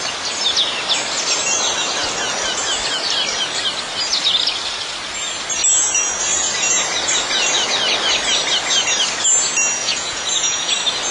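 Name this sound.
wind chime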